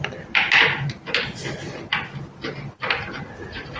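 Hands working a steel barn-door hanger strap and its bolts against a wooden door: a series of quiet, short scrapes and clicks, about one every half second.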